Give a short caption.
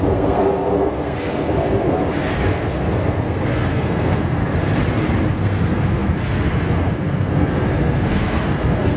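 Paris Métro Line 3 MF 67 train pulling into the station alongside the platform: a steady low rumble of wheels and traction motors, with a few faint clacks.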